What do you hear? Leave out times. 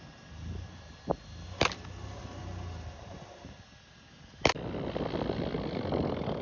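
4x4 engine running low and steady in the snow, with a few sharp clicks.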